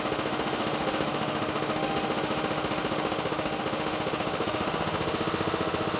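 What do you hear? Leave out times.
1961 Original Cub Cadet's single-cylinder Kohler engine running steadily just after a cold start.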